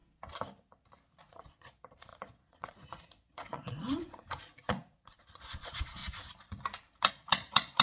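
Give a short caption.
Kraft-paper cards and small cardboard boxes being handled and pressed together for gluing: scratchy rubbing of paper on paper and card, with a string of light taps and clicks.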